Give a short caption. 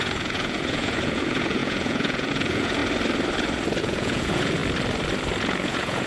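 CH-53E Super Stallion heavy-lift helicopter hovering low overhead, its seven-blade main rotor and three turboshaft engines running loud and steady while a load is hooked up beneath it. The tone shifts abruptly a few times.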